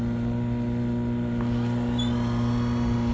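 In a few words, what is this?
hum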